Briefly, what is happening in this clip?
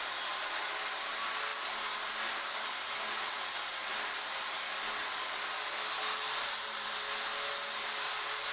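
Handheld electric cutter (circular saw) running steadily while it cuts a shallow hinge recess into the edge of a plywood door.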